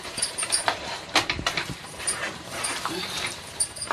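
A spatula stirring a thick chicken curry in a nonstick frying pan: irregular clicks and scrapes of the spatula against the pan.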